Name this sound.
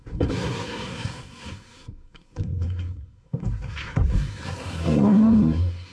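cupboard door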